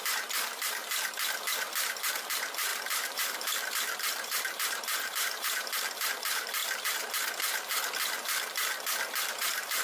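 Wilesco toy drop hammer, belt-driven by a Stirling engine, striking its anvil in a fast, even rhythm of about four knocks a second, over a steady gas-burner roar.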